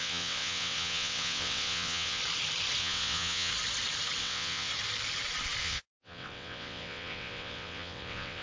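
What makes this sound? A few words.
frying fish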